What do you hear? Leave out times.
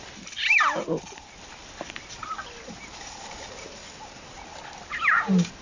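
Lions calling.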